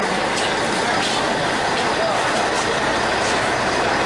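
Steady rushing background noise with faint, indistinct voices in it.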